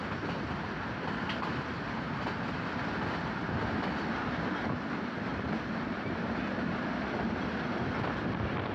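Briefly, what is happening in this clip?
Passenger coaches of the Jaffer Express running at speed, a steady rumble of wheels on the rails heard close alongside the coach.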